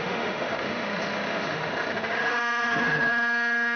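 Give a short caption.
Landing gear of a towed F-111 jet squealing as it rolls.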